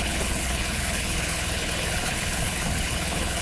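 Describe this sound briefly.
A fishing boat's engine idling steadily, with a low, even drone.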